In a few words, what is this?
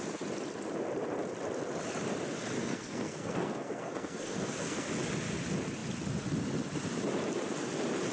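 waves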